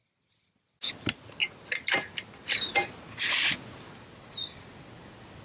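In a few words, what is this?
air rifle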